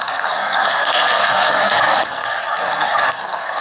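Chicken pieces cooking in a pan of caramelized sugar, a steady sizzling hiss that drops a little twice in the second half.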